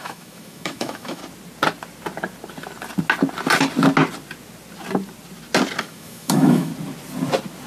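A thin plastic blister pack being handled and opened by hand: irregular clicks, crackles and taps of plastic, busiest about three and a half seconds in.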